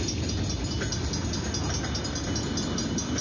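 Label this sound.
freight train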